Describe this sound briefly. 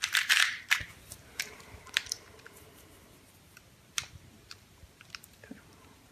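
Plastic layers of a 3x3 Rubik's cube clicking and clattering as they are turned by hand in quick bursts of moves.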